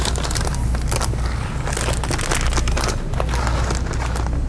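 Plastic snack bag (Punjabi mix) crinkling in the hand as it is handled, in irregular crackles, over a steady low hum.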